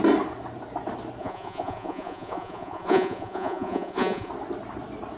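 Hot oil bubbling and crackling in a Masterbuilt Butterball XL electric turkey fryer as the basket with the fried turkey is lifted out, with three sharp metal clanks of the lift hook and basket against the fryer: right at the start, about three seconds in, and a second later.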